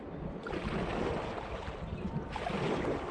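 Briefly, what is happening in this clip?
Sea water splashing and lapping around a kayak, with wind blowing on the microphone and a few irregular light knocks.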